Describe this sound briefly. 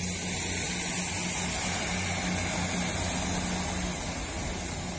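Northern Class 158 diesel multiple unit's underfloor diesel engines running with a steady low hum and rail hiss as the train moves away along the track, fading steadily into the distance.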